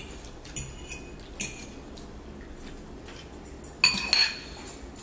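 Metal fork clinking against a ceramic bowl of ramen noodles: a few light clinks in the first two seconds, then a louder ringing clink about four seconds in.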